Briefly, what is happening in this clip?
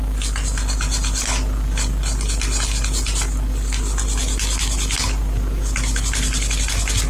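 A flat bristle brush soaked in alcohol scrubbing a laptop graphics card's circuit board: a fast, steady scratchy hiss of bristles on the board.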